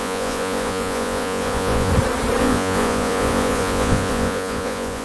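Honey bees buzzing in large numbers at the hive entrances of a mobile bee trailer, a steady hum of many wings. It is a busy flight of foragers returning loaded with white acacia nectar.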